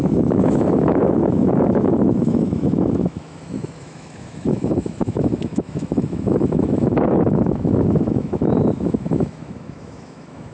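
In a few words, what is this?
wind noise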